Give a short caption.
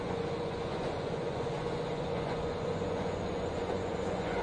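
Inside a JR Hokkaido KiHa 40 diesel railcar under way: the steady drone of the diesel engine mixed with wheel and rail noise.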